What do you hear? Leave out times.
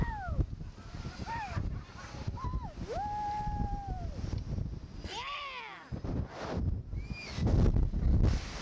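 Two kids screaming and shrieking on a Slingshot ride: a string of short cries that rise and fall in pitch.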